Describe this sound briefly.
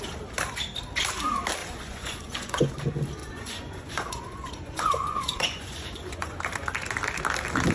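Speedball rally.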